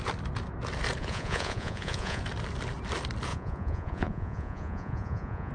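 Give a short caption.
Plastic bag crinkling and rustling as a bag of anchovy bait is dug out of a small cooler and handled, over a steady low rumble.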